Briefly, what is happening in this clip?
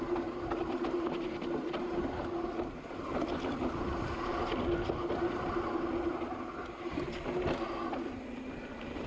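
Trek Slash mountain bike riding down a dirt trail: wind rushing over the microphone, tyres rolling on dirt, and sharp knocks from the bike over bumps.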